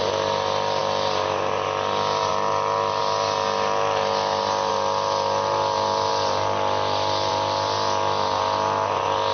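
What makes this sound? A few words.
engine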